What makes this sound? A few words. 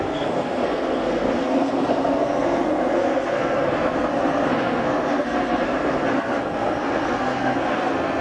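truck engine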